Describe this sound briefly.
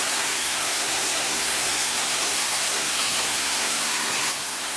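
Steady rushing noise of water.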